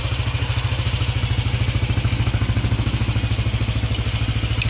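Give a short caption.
Yamaha NMAX scooter's single-cylinder engine idling steadily.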